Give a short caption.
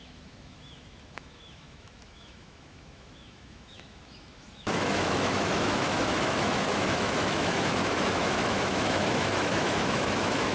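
An E2-series Shinkansen rushing through the station at speed.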